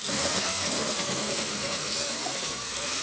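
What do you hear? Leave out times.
Corded electric hammer drill boring and chipping into an old brick wall, with a steady motor whine under the noise.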